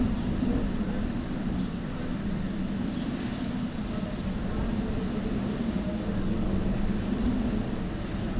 Soundscapes > Nature
Wind cables #1
Wind rushing through overhead electrical cables, creating an eerie singing sound. Recorded in the countryside. The Zoom H2essential recorder was used to record this sound.